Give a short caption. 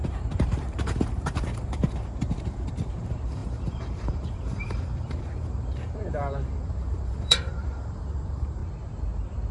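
Gypsy mare's hoofbeats on the soft dirt footing of a round pen as she moves loose around the handler, heard as many scattered short thuds and clicks over a low steady rumble.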